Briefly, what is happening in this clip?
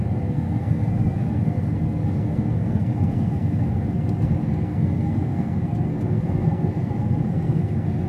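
Combine harvester running steadily while cutting, a constant low drone with a steady whine over it.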